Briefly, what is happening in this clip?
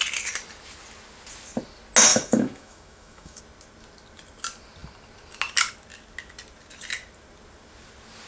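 Eggs being cracked into a mixing bowl one after another.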